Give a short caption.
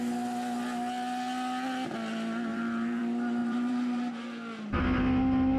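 Lada 2101 race car's 1.6-litre naturally aspirated four-cylinder engine running at high revs as the car climbs a hill. It grows louder as the car approaches, and its pitch dips briefly a few times.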